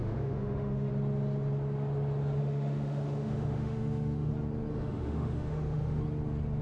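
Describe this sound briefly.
Speedboat motor revving up as the boat pulls away.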